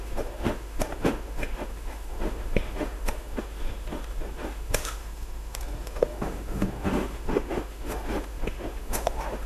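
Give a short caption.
Close-miked biting and chewing of sesame-seed-crusted buns: a continuous run of small crunches, crackles and chewing sounds over a steady low hum.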